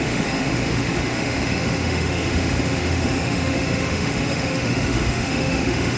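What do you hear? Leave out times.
Mori Seiki MH-63 horizontal machining center running under power.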